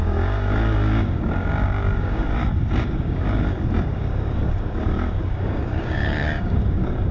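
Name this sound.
engine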